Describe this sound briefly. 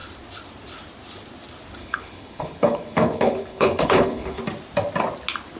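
Gillette Fatboy double-edge safety razor with a Treet Platinum blade scraping stubble on the upper lip.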